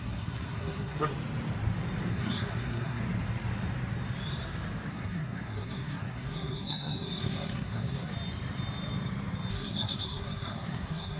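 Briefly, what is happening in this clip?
Busy street traffic.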